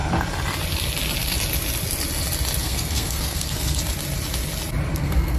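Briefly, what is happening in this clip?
Food sizzling steadily in a cast stovetop waffle pan over a gas burner, with a few sharp clicks and knocks as the hinged pan is handled.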